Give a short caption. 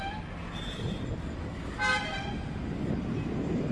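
Street traffic noise with vehicle horns honking.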